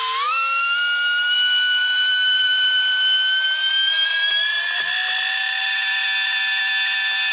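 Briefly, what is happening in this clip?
Brushless motor of an 8S RC car spinning up with no pinion and no load, sounding a little funky.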